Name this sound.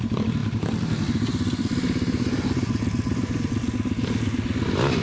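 dirt bike engine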